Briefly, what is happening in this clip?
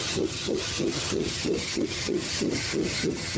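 Bagnall industrial steam locomotive No. 2 approaching and passing.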